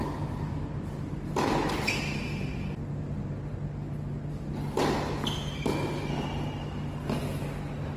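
A tennis rally: about five sharp pocks of rackets striking the ball and the ball bouncing, at uneven gaps, some with a brief ringing ping.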